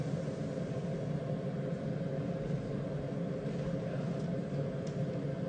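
Steady low rumble with a faint hiss from a gas range burning on high under a pan.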